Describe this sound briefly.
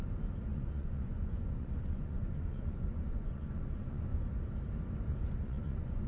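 Steady low rumble of an Airbus A380's engines and airflow heard inside the cabin on final approach.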